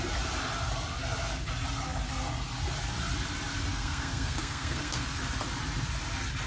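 Steady low hiss of room background noise, with a single sharp click about five seconds in.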